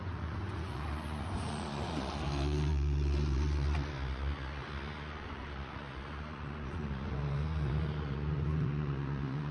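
A car's engine running close by, swelling loudly about three seconds in as it passes, then rising again more gently later on.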